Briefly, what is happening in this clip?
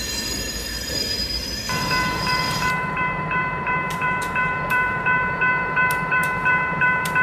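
Steel locomotive wheels squealing on the track through a grade crossing.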